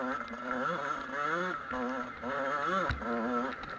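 Two-stroke Kawasaki KX motocross bike engine being ridden, its pitch rising and falling repeatedly with the throttle, with a single thump about three seconds in.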